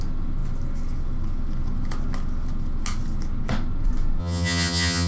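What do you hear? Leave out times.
Upper Deck hockey card packs and cards being handled: foil wrappers crinkling and tearing and cards sliding against each other, in short scattered rustles.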